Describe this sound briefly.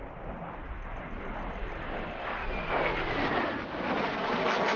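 Twin RD-33 turbofan engines of a MiG-29 fighter jet in a display flight: loud continuous jet noise that swells and fades as the aircraft banks and turns, with sweeping rises and falls in tone.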